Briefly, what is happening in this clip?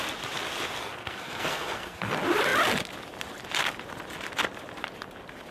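Tent fabric and camping gear being handled: rustling and crinkling in uneven bursts, a zipper pulled, and crunching steps in snow, with several sharp clicks.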